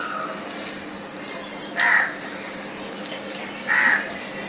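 A crow cawing twice, about two seconds apart, each call short and harsh.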